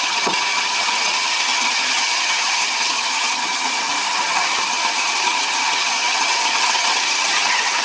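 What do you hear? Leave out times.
Large vertical band saw running steadily, its blade and motor making a continuous whirring hum, with a few faint knocks from wood being handled.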